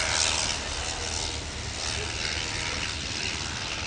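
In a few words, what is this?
airplane engine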